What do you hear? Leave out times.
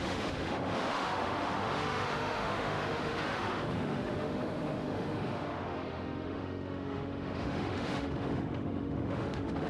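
Small motor scooter engine running at cruising speed, with wind noise on the microphone throughout. The engine tone shifts a little as the rider eases off and picks up speed on the bends.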